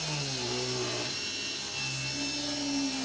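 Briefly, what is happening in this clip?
Table saw ripping beech boards lengthwise in two long cuts, the motor's pitch sagging under load as the wood is fed. Between the cuts the saw runs free.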